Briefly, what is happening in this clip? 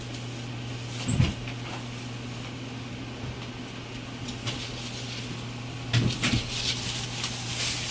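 Rottweiler puppies shuffling through shredded-paper bedding in a plywood box, the paper rustling and crinkling.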